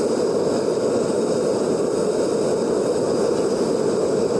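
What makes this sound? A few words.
gas torch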